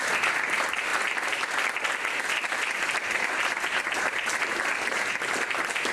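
Audience applauding: many hands clapping together in a dense, steady run.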